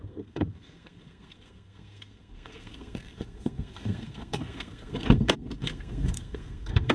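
A Renault car's door and fittings as people get out: a few small clicks, then from about a third of the way in, a building run of latch clicks, knocks and rustling. The loudest knocks come a little past halfway and again near the end.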